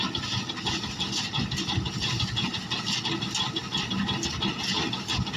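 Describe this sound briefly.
Massey Ferguson tractor's diesel engine running steadily while its back-mounted reaper cuts soybeans, with a fast, continuous rattling clatter from the cutting mechanism over the engine drone.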